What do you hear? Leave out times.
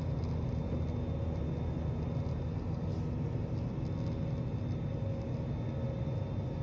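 Jet airliner cabin noise during takeoff and initial climb: the underwing engines running steadily at high thrust, a loud, even roar heard from a window seat over the wing.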